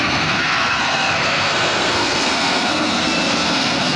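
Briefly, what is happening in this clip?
Airbus A380 taking off on its four turbofan engines at takeoff thrust.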